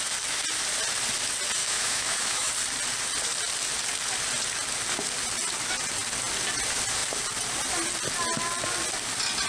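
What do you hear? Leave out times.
Eggs, meat patties and toast frying on a flat-top griddle: a steady sizzle.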